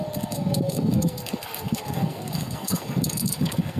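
Zipline trolley running along the steel cable: a thin whine that slowly falls in pitch and fades about one and a half seconds in, with metallic clinking and rattling of clips and gear throughout.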